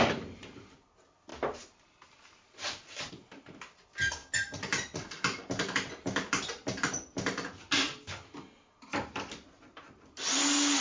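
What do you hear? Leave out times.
Knocking and clattering of wood and a pocket-hole jig being set up.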